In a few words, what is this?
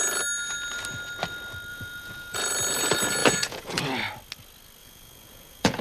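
telephone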